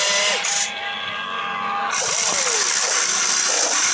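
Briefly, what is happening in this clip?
Electric gear motors of a toy-scale RC excavator whirring and whining in spurts as the boom, arm and turret move, the pitch sliding up and down, with short pauses between moves.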